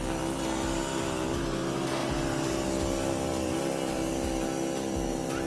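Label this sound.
lawn mower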